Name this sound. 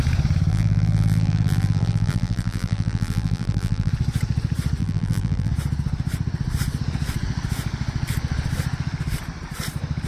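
motorcycle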